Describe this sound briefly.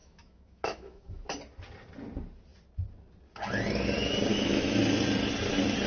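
A few light knocks.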